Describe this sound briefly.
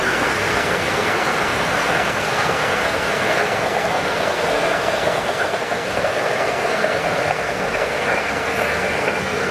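O-scale model trains running past on the layout: a steady running noise from their wheels and motors on the track.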